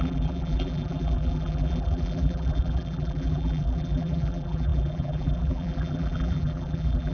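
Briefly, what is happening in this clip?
A steady rumble of many cruiser and touring motorcycles riding past in a procession, their engines running at low speed one after another.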